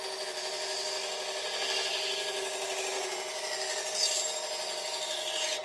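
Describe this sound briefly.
Electric sander working a wooden surface.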